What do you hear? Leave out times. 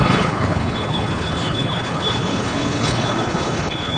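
Road traffic running steadily, with vehicle horns tooting several times.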